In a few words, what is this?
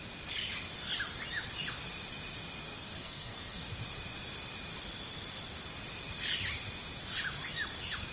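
insects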